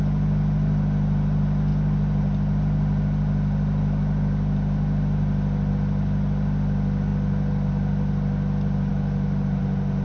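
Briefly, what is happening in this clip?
The 2006 Toyota Corolla's 1ZZ-FE four-cylinder engine idling steadily, loud because the muffler has snapped off, heard from inside the cabin.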